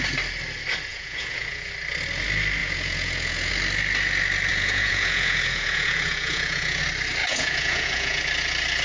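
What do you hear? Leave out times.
John Deere compact tractor with a front-end loader running at work, its engine note swelling and easing off several times as it moves and works the loader, with a few sharp knocks.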